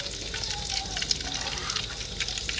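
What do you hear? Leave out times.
Gulab jamun deep-frying in hot ghee.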